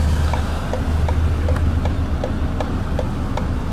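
Regular light ticking, about two and a half ticks a second, over a steady low hum inside a car.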